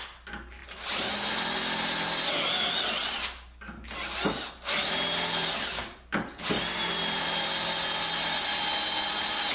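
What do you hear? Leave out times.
Cordless drill boring dowel holes into a wooden board through the steel guide bushings of a doweling jig.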